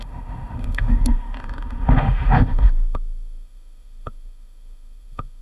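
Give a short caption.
Muffled sound picked up by an underwater camera in a pond.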